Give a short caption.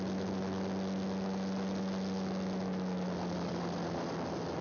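Airboat's engine and air propeller running steadily at speed with a loud, even hum.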